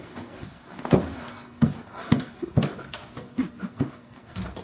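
Footsteps climbing a staircase, an irregular series of dull steps about every half second to second.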